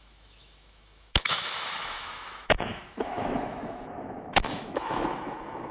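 Zeus big-bore pre-charged air rifle with a 58 caliber barrel firing 24 gauge bird shot shells: three sharp reports, each with a lingering echo.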